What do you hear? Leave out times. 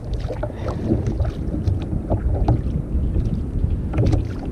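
Wind rumbling on the microphone, with short irregular splashes and knocks of water against a sit-on-top kayak's hull.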